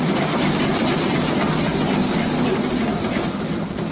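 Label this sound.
treadmill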